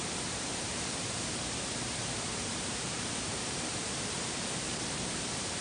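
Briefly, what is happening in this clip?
Steady hiss of an old analogue video tape's silent soundtrack, even and fairly loud.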